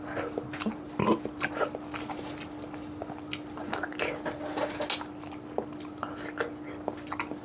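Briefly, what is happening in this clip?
Close-up eating sounds of a person biting and chewing a soft boiled vegetable and rice: irregular wet mouth clicks and smacks, a few of them louder. A steady low hum runs underneath.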